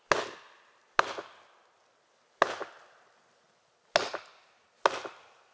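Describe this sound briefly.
A Gränsfors Bruk Vildmarksyxa (Wildlife Hatchet) chopping into the trunk of a dead standing tree.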